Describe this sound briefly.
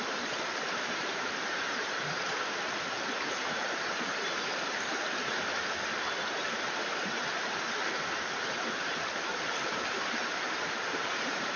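Stream water rushing over rocks, a steady, even sound with no change in level.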